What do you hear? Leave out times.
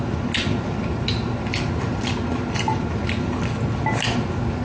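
A person chewing and eating rice soaked in green tea, with irregular sharp clicks of chopsticks and a spoon against a ceramic bowl.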